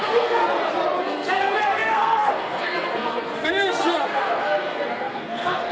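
Many voices of spectators and corner shouting and talking over one another at once, a loud steady chatter with no single clear speaker.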